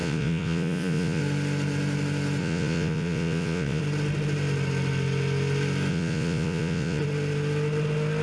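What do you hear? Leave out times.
Motorcycle engine at full speed on a race track, its note repeatedly climbing and falling as the rider accelerates, brakes and changes gear.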